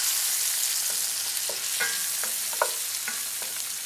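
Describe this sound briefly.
Sliced onions, garlic, ginger and chopped chipotle sizzling in hot fat in an enamelled braising pot.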